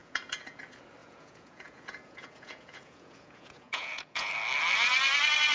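Cordless impact wrench spinning lug nuts down onto the wheel studs: a short burst about three and a half seconds in, then a longer run whose whine rises in pitch and then holds. Before it, faint light clicks of the lug nuts being put on by hand.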